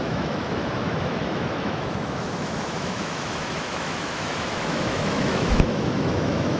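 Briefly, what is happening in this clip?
Fast mountain creek rushing over rocks in a steady whitewater roar.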